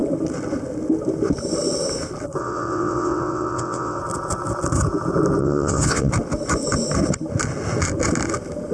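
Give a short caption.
Underwater sound of a scuba diver breathing.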